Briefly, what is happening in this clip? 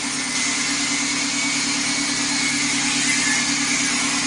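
Automatic wood-turning lathe running steadily: a constant motor hum under the hiss of cutters shaving a spinning wooden dowel into a handle.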